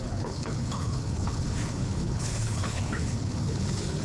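Chicken and burger buns sizzling on a stainless flat-top griddle, with a few sharp clicks of a metal spatula on the plate in the first second. The sizzle grows louder and hissier for about a second in the middle.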